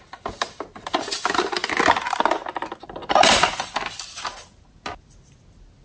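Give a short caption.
Small plastic containers and toys handled close up: lids clicking and opening, and small plastic beads rattling inside a clear tub, in short bursts with quiet gaps between.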